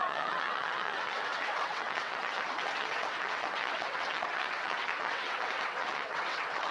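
Theatre audience applauding steadily, a round of clapping in response to a comedian's joke.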